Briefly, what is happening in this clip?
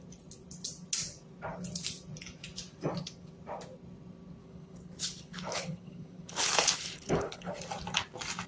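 Scattered clicks and rustles of a glass jar being handled and its screw lid turned.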